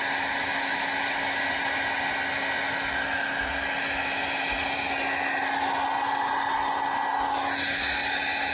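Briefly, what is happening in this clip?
Hand-held hair dryer blowing steadily, a constant rushing noise with a steady motor hum.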